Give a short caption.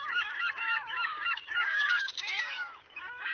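A large flock of gulls calling, many birds crying over one another in a dense chorus.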